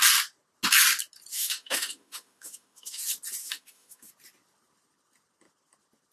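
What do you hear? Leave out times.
Cardstock sliding and rustling as a paper panel is handled, aligned and pressed down onto a card base.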